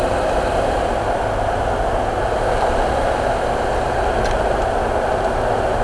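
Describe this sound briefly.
Steady road and engine noise heard inside a moving car's cabin.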